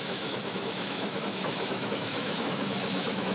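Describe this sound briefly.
Geared 3 ft narrow-gauge steam locomotive working.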